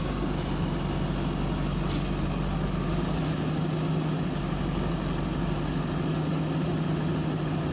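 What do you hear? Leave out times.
JCB backhoe loader's diesel engine running steadily while the machine works its front loader bucket.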